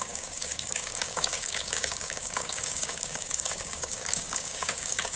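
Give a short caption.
Bhetki (barramundi) fish steaks frying in hot oil in a black kadai: a steady sizzle with frequent small pops and crackles.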